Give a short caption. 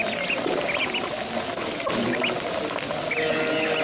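A brood of ducklings peeping faintly and without pause, many short high peeps overlapping.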